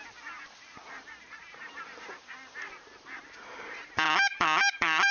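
Flock of geese honking faintly in the distance, then about three and a half seconds in four loud, close honks from a hunter's goose call answering them.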